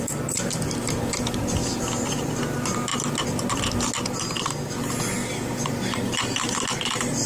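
Cockatoo's beak clicking and knocking on a hard plastic toy truck in clusters of quick sharp taps: a few at the start, a group about two and a half to three and a half seconds in, and a fast run near the end.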